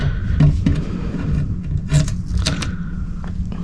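Blue painter's tape and a plastic stencil being peeled up off an ink-blended card: a few faint, scattered crackles and ticks over a faint steady hum.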